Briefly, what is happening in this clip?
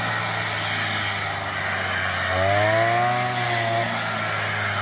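Small petrol engine of a backpack brush cutter, rigged as a rice cutter, running under load as it cuts rice stalks.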